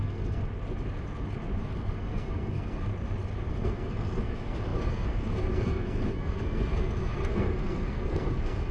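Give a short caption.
Steady low rumble of a bike ride recorded on a bike-mounted action camera, with wind on the microphone, climbing a winding paved road.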